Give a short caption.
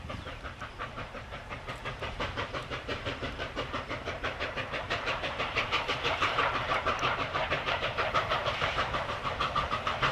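Steam train approaching, growing steadily louder throughout, with a fast, even beat.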